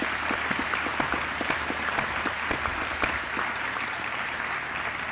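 Audience applauding, many hands clapping at once, slowly dying down toward the end.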